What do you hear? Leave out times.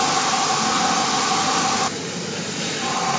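Airbrush spraying paint in long hissing bursts, with a whine under the hiss.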